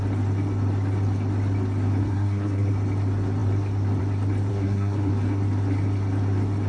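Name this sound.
washing machine pump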